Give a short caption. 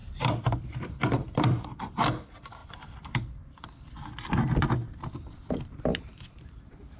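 Small plastic key stash box handled: a series of clicks and knocks as its lid is shut and latched and the box is turned over to show its magnets.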